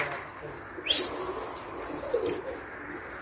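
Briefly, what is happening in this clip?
Domestic pigeons cooing.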